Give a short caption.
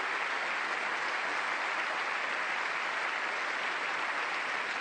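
A large audience applauding, dense clapping that holds steady throughout.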